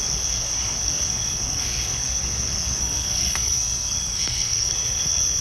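Nighttime insect chorus: a steady, unbroken high-pitched trill, with a few faint clicks.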